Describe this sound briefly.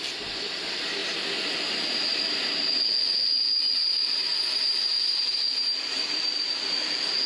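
Czech Railways class 242 electric locomotive and its passenger coaches rolling past along the platform.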